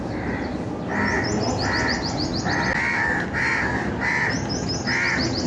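Crows cawing over and over, one harsh call every half second to a second: a group of crows mobbing a kite. Twice a quick run of high, thin notes, about ten a second, sounds over the caws.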